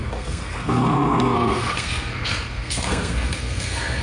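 A dog giving a short play growl about a second in, lasting under a second.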